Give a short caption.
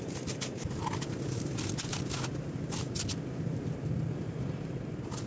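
Dry twigs snapping and rustling in small clusters of sharp clicks as they are broken by hand and fed into a small wood fire under a clay cooking pot, over a steady low outdoor rumble.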